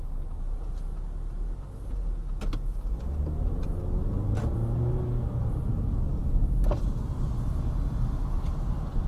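Car engine and road noise heard from inside the cabin, the engine pulling up as the car accelerates about three seconds in. A few short sharp clicks or knocks come through, the clearest about seven seconds in.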